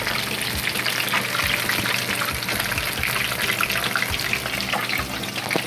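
Kisu, asparagus and cheese spring rolls deep-frying in a shallow pan of oil heated to about 160 °C: a steady, dense crackling sizzle.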